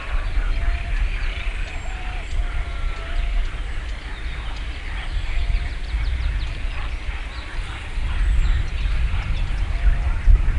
Levada do Norte - break on Levada do Norte
(binaural) rich, peaceful ambience of a vast valley west from Funchal, overlooking Campanario.
Campanario, Portugal, 2 May